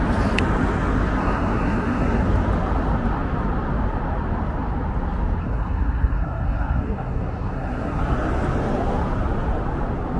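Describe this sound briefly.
Street traffic.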